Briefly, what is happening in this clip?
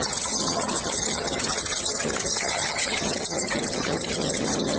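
Industrial crushing machine grinding up scrap: a dense, steady crunching full of small cracks and snaps.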